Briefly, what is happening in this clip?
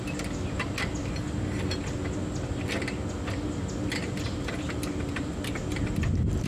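Metal tools and parts clinking and rattling by hand.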